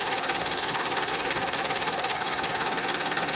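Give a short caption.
Super 8 film projector running: a steady mechanical whir with a constant hum that does not change when the picture cuts from scene to scene.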